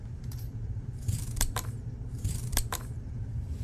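Two sharp double snips about a second apart, each after a short rasp: small scissors cutting sewing thread.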